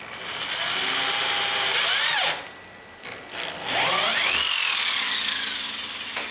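Electric drill with a 1/2-inch bit boring into a plastic kayak hull in two runs. The motor whirs for about two seconds and stops with a short pitch swing. About three and a half seconds in it speeds up again with a rising whine, then slowly winds down.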